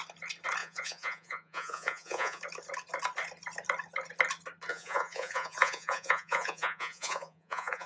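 Metal spoon stirring yeast, sugar and lukewarm water in a small stainless steel bowl, scraping and clinking against the sides in quick strokes, several a second.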